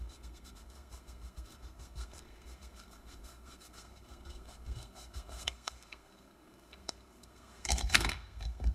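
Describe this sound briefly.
Wax crayon sticks rubbed back and forth over a painted paper page: a run of quick, scratchy strokes.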